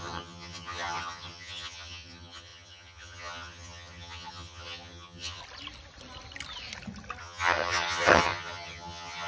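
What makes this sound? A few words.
water splashing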